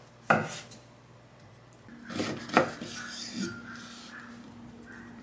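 Handling noise: a few sharp knocks with rubbing between them, then a low steady hum starting about two seconds in.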